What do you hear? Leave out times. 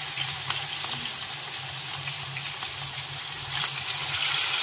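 Pomfret pieces deep-frying in hot oil.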